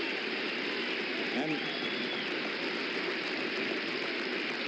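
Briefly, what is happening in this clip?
Large crowd applauding and cheering at length, a steady wash of clapping with many scattered shouts and voices mixed in.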